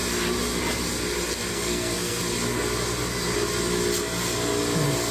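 Small motorbike engine running at a steady idle.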